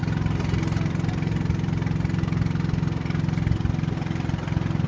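Engine of a small wooden river boat running steadily under way, a constant low drone with a fast, even pulse.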